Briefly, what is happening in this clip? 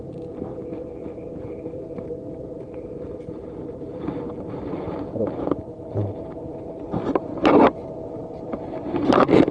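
A steady low engine hum, with several sharp knocks and rustles of handling in a wooden boat.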